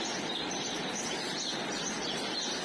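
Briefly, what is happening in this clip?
Many small birds chirping together, a constant scatter of short high chirps over a steady hiss.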